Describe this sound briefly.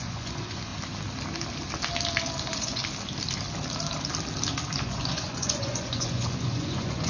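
Hot oil sizzling and crackling steadily as puff pastries deep-fry in a kadai, with many small pops through the hiss.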